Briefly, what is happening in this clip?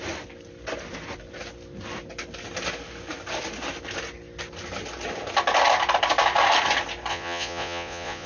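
Peanuts crunching and rattling: a run of small dry clicks.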